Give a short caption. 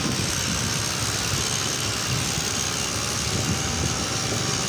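A small motorcycle engine accelerating past close by.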